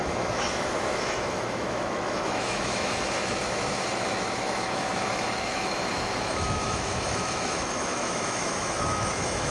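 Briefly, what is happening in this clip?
Steady mechanical noise of running machinery or engines.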